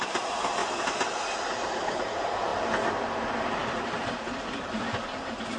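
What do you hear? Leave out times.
A train of diesel locomotives, a Class 47 and a Class 33 hauling five Class 47s, pulling out through the yard: engines running and wheels clicking over rail joints.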